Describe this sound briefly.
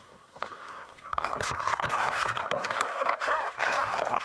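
Rustling and scraping from a handheld camera moved close against clothing, with scattered clicks.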